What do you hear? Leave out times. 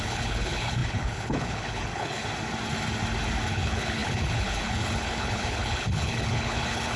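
Brothers 'Spring Fling' spinner firework burning: a steady loud hiss of spraying sparks with a few brief surges and scattered sharp pops.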